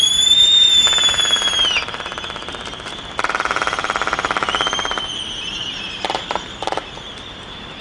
United States Minor Outlying Islands - Laysan albatross dancing ...
Laysan albatross dancing ... Sand Island ... Midway Atoll ... calls and bill clapperings ... open Sony ECM 959 one point stereo mic to Sony Mini disk ... warm ... sunny ... blustery morning ...
27 December